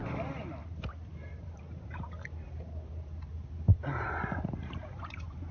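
A large white sturgeon crashing back into the river with a splash after a jump. Then water gurgling at the side of a boat, with a single sharp knock about three and a half seconds in.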